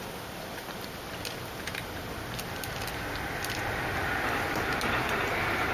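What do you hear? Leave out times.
A cat eating from a bowl: faint, sharp crunches of food come irregularly.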